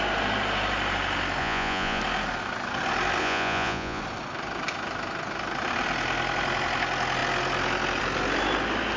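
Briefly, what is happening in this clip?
Fire brigade vans and a fire engine driving past one after another, their engines running and swelling louder as each vehicle goes by.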